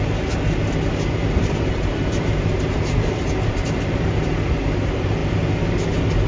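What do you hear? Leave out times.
Tractor and baler working a field of straw: a steady, continuous engine drone with a faint repeated mechanical clicking over it.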